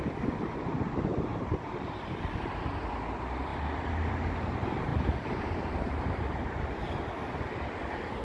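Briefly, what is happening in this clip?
Steady road traffic noise from a busy multi-lane street, with wind buffeting the phone's microphone.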